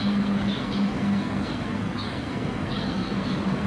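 Small birds chirping in short, repeated calls over steady outdoor background noise, with a low steady hum underneath.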